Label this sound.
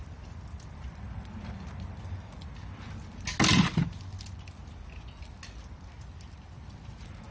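bow and arrow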